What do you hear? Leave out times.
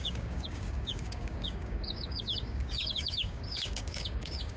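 Domestic chicks peeping.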